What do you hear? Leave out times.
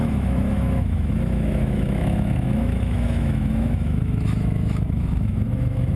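ATV engine running hard while riding a trail, its pitch rising and falling again and again with the throttle.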